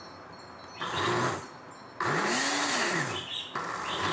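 Mondial countertop blender pulsed in three short bursts through a thick green-banana purée. The motor's pitch rises as each pulse spins up, and on the longest pulse it falls away again as the blade coasts down.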